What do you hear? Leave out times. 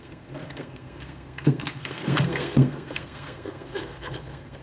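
Hands handling a Kydex holster and its straps against nylon MOLLE webbing: scattered small clicks, taps and rubbing of plastic on nylon.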